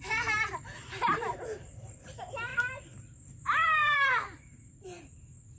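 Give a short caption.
Young children shouting and squealing as they run and play on grass.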